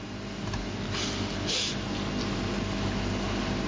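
A motor vehicle's engine running with a steady low hum, getting louder over the first second, with a short hiss about one and a half seconds in.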